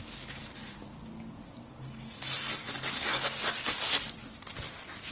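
Thick kitchen paper towel rustling and crinkling in the hands, in a burst of rough strokes starting about two seconds in and lasting about two seconds, with a few fainter rustles near the end.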